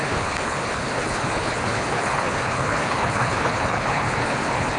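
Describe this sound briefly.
Steady rushing of a rocky mountain stream.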